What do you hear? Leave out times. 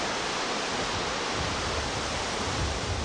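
Whitewater rapids rushing steadily in a broad, even hiss.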